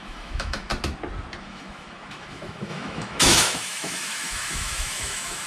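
Several light clicks from handling a metal bait-mold rig, then a sudden loud hiss that settles into a steady, quieter hiss with a thin high whine.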